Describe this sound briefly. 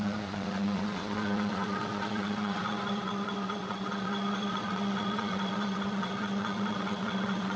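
Claas 840 forage harvester running, its engine and driveline giving a steady hum while the feed rollers turn.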